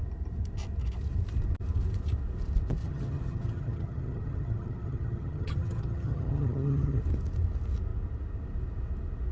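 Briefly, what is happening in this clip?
Steady low rumble with scattered small clicks and crackles of handling: a plastic squeeze bottle of dye being squeezed onto bound fabric and moved about by rubber-gloved hands.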